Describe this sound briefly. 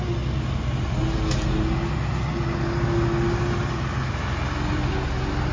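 Heavy diesel engine running steadily, its pitch shifting slightly up and down now and then.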